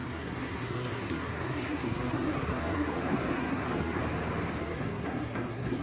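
Bending press machine running steadily with a low hum and a broad whirring noise that swells a little in the middle.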